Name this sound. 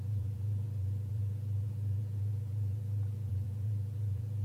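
hum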